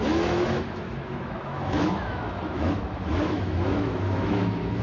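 Earthshaker monster truck's supercharged V8 engine revving up and down in repeated surges.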